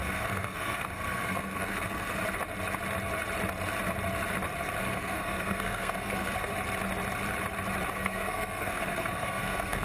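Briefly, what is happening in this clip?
Supercharged, alcohol-burning big-block Chevrolet V8 of a rear-engine dragster idling steadily, heard from close up.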